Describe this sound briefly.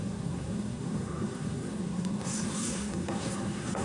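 Room tone with a steady low electrical hum.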